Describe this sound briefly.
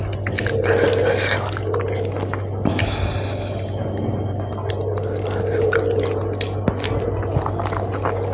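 Close-up chewing of mouthfuls of rice mixed with curry, eaten by hand, with many short mouth smacks and clicks. A steady low hum runs underneath.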